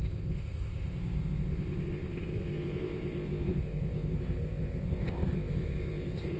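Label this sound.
truck engine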